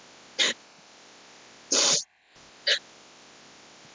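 A woman's sharp, noisy breaths in distress: three quick gasps, the second the longest and loudest. They are heard through a video-call microphone that briefly gates to silence after the second breath.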